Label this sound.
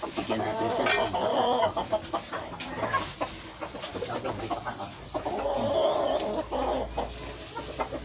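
chicken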